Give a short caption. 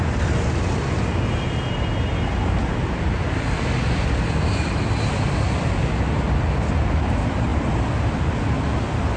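Steady street traffic noise: a continuous rumble of cars passing on a busy city road.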